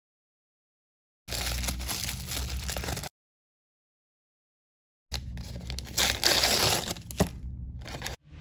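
Plastic and foil blind-bag wrappers crinkling and tearing in short bursts, split by two stretches of dead silence. The longest and loudest burst comes in the second half, as a foil bag is torn open.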